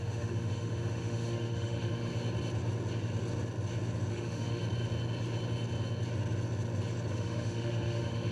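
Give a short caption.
Towing motorboat's engine running steadily under way, a constant low hum, with the rush of water from the boat's wake.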